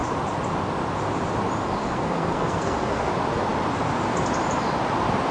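Woodland ambience: a steady background hum with short, high chirps from small birds every second or so, a cluster of them near the end.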